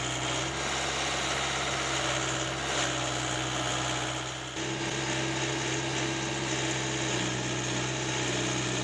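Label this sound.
excavator engine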